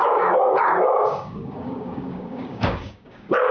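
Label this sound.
dog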